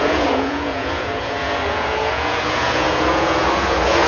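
A dirt late model race car's V8 engine running at speed. Its note is fairly steady and grows slightly louder toward the end.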